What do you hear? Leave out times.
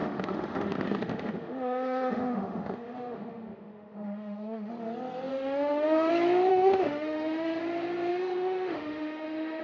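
Ferrari LaFerrari's V12 engine at full throttle on track.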